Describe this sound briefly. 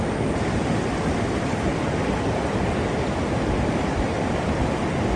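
Snow-melt mountain stream rushing steadily.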